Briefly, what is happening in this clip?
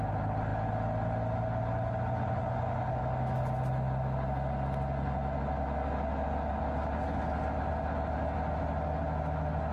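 Volvo B9TL double-decker bus's Volvo D9B 9.4-litre diesel running under way, its note stepping up and down in pitch a few times as it drives through the ZF Ecolife six-speed automatic.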